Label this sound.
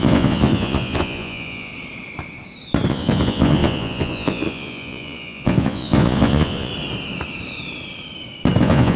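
fireworks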